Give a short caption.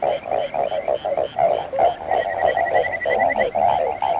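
A dense, steady chorus of rapid croaking calls.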